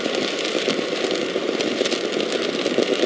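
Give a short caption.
Steady road noise inside a car moving along a wet highway in rain: tyres on the wet pavement and the engine running.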